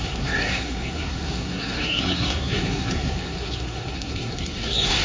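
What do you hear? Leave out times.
Mute swan cygnets peeping: many short, high calls, repeated all through.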